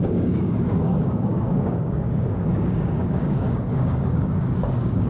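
Steady low rumble of a moving vehicle heard from on board, even in loudness with no distinct knocks or changes.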